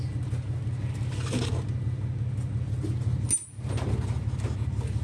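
A steady low mechanical drone, with a sharp click and a brief dropout about three and a half seconds in.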